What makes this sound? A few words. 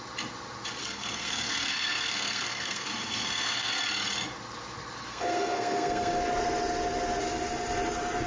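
wood lathe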